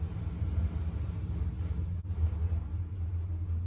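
A loud, steady low rumble with no clear pitch, continuing throughout.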